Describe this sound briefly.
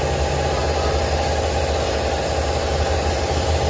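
Air compressor running steadily, feeding a spray gun.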